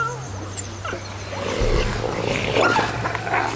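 Wolf pups whining and yelping while feeding on a carcass, with a rougher stretch of growling from about one and a half seconds in.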